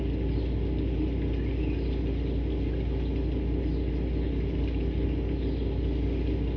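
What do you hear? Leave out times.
Steady low mechanical hum running without change, with a few faint, short bird chirps over it.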